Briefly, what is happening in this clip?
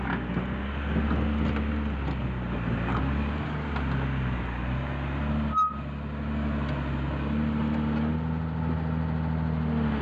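Homemade backhoe's engine running at a raised idle, held up by a handbrake lever rigged as a hand throttle so it no longer stalls on the move; its pitch steps up and down a few times.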